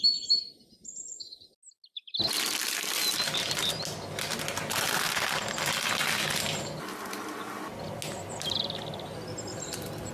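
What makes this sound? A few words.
pouring water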